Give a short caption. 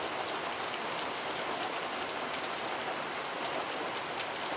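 Rain falling steadily: an even hiss of many drops that holds the same level throughout.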